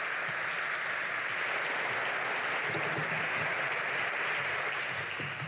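Audience applauding, the clapping swelling and then dying away near the end.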